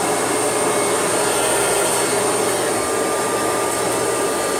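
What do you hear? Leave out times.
Kirby Legend II upright vacuum cleaner running steadily as it is pushed over carpet, with a constant high-pitched whine over its motor noise.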